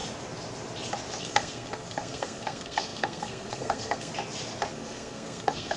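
Stylus tapping on a tablet screen during handwriting: a scatter of light, irregular ticks over a steady hiss.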